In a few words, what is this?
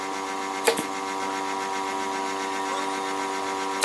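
nail gun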